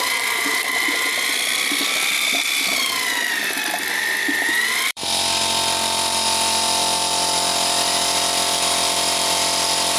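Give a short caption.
Corded electric drill with a paddle mixer stirring cement slurry in a plastic bucket, its motor whine rising and falling in pitch as the load on the paddle changes.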